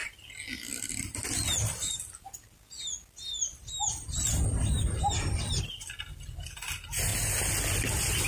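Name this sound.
bird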